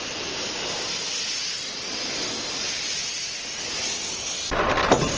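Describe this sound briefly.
Narrow-gauge steam locomotive giving off a steady hiss of steam.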